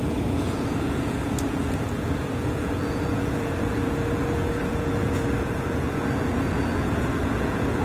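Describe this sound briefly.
Seibu 30000 series electric train running at steady speed, heard from the front of the train: the even rumble of wheels on rail with a steady hum.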